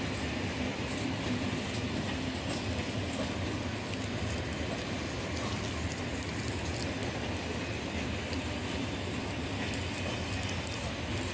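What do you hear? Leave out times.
SNCF TER train of Corail coaches hauled by an electric locomotive rolling past along the platform track, a steady rumble of wheels on rail.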